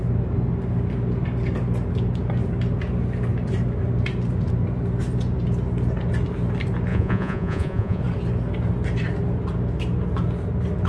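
Scattered light clicks and taps of a puppy's and small dogs' claws on a hard wood-look floor as they walk about, over a steady low hum.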